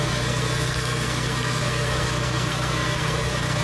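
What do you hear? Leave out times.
Kubota DC70 combine harvester's diesel engine running steadily as the tracked machine drives along.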